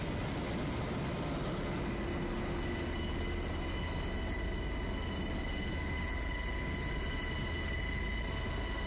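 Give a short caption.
Military helicopter at close range: loud rotor wash and engine noise buffeting the microphone.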